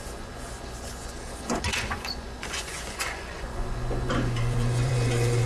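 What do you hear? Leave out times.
A few sharp snips of scissors cutting a strip of film.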